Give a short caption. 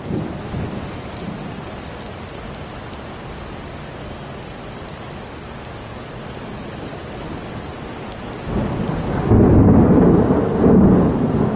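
Steady heavy rain hissing.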